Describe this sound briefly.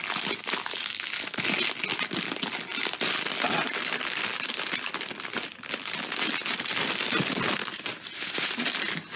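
Clear plastic kit packaging crinkling and rustling as it is handled, a continuous irregular crackle of many small crinkles.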